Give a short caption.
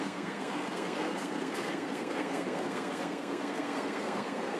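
Freight train of covered car-carrier wagons rolling steadily past, the wheels clattering over the rail joints in a continuous run of clicks.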